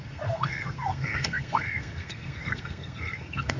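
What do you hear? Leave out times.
Grey francolin giving soft, faint calls.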